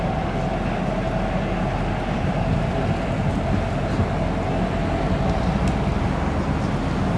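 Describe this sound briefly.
River cruise ship passing close by with its engines running.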